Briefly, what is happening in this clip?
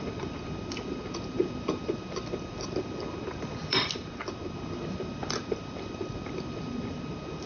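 Close-miked chewing of crisp water crackers and the clicks and soft scraping of a butter knife spreading guava jam on a cracker. One sharp clink.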